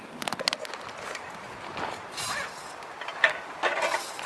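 Wood fire crackling with scattered sharp pops, then creaks and knocks of long wooden poles being handled in a tripod over the fire pit.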